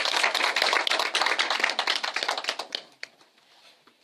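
Small audience applauding, with one person clapping close by; the applause dies away about three seconds in.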